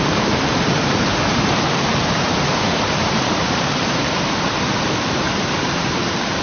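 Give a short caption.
Waterfall pouring over rocks: a steady rushing of falling water.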